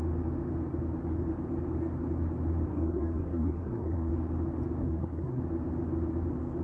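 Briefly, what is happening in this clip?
Steady drone of an airliner's engines and rushing air heard inside the cabin during the climb after takeoff, with a deep hum and a lower-mid tone over a constant rush.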